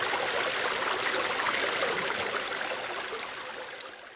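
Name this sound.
stream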